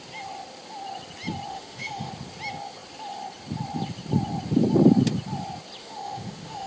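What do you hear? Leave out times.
Wild birds calling.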